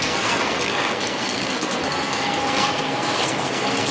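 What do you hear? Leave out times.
Construction-site machinery running steadily.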